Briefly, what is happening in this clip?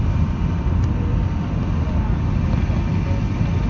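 The Li-2's two Shvetsov ASh-62IR nine-cylinder radial engines running steadily at low taxiing power, a deep, even drone heard from inside the aircraft, with a faint steady whine above it.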